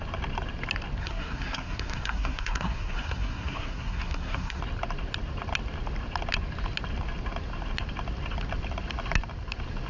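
Heavy rain falling on a river surface: a steady low rumble with many irregular sharp ticks of nearby drops, the loudest about a third of half a second in and again near the end.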